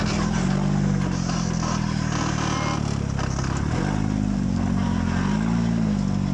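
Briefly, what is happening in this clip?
Off-road vehicle engine running close by, its revs rising and falling again and again.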